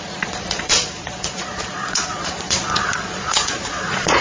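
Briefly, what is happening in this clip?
Mustard seeds spluttering in hot cooking oil in a pan.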